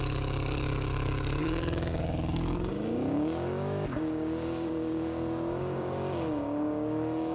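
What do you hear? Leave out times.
A Camaro SS 1LE's naturally aspirated 6.2 L V8, through the factory NPP exhaust, doing a standing launch.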